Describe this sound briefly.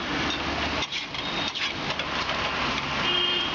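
A vehicle engine running in street traffic, over a steady hiss that fits eggs frying on a flat iron griddle (tawa).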